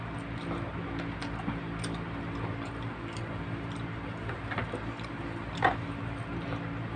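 Hand-eating mukbang mouth sounds: soft clicks and smacks of chewing chicken and rice, with one louder short smack near the middle, over a steady low hum.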